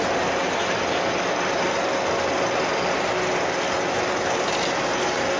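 Steady drone of a 400-metre container ship passing close by: an even rush of noise with a few faint steady tones from its machinery.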